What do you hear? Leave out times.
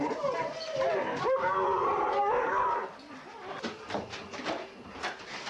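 A pack of Siberian Huskies howling, whining and yipping together in excitement, many overlapping wavering voices.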